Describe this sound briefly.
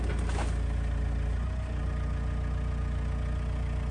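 Engine of a grapple-equipped machine running steadily while it handles storm-felled trees and stumps.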